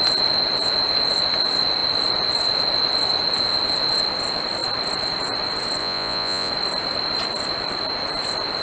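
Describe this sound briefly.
Night insects singing: a steady high-pitched trill of crickets.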